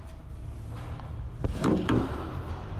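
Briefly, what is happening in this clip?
A series of separate knocks and clunks, about seven in all.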